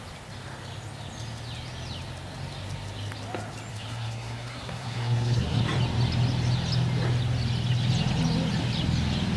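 Outdoor ambience: small birds chirping over a low, steady hum that grows louder about halfway through.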